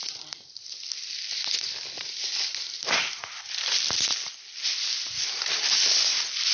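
Footsteps through dry forest undergrowth: twigs crackling and snapping underfoot and brush rustling, with louder bursts of crunching about halfway through and again near the end.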